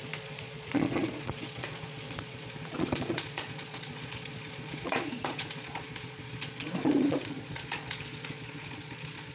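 Whole baby potatoes deep-frying in hot oil in an iron kadhai, sizzling steadily as they reach golden brown. A steel ladle scrapes and clinks against the pan a few times as they are scooped out into a steel bowl.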